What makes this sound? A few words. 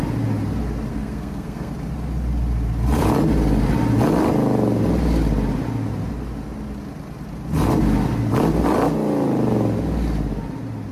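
truck exhaust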